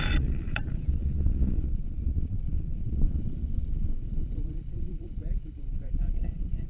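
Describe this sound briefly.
Wind buffeting an action camera's microphone, a steady low rumble, with indistinct voices.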